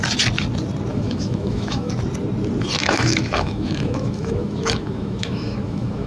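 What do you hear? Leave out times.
Paper pages of a small printed instruction booklet rustling and crackling as they are handled and turned.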